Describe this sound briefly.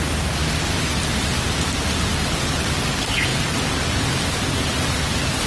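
Water leaking from pinholes in a water-filled plastic bag and pattering steadily onto the grass and dry leaves below, like light rain.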